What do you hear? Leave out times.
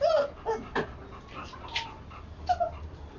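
Puppies whining and yelping: a quick run of about five short cries, each falling in pitch.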